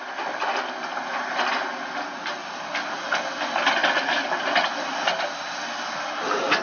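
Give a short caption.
JCB JS205 excavator's diesel engine running steadily under hydraulic load while the bucket digs through soil and rocks.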